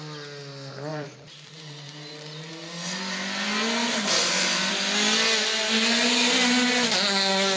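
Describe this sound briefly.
A racing car's engine revving hard and climbing through the revs as the car speeds up the course.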